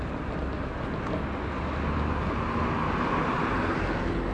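Steady rumble and rush of wind and tyre noise picked up by a camera riding on an off-road electric Segway rolling over pavement.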